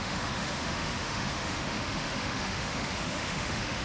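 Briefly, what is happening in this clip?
Charpa Falls, a large waterfall in heavy monsoon-season flow, rushing and crashing over rocks in a steady, dense roar.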